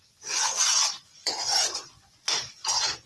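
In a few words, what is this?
ladle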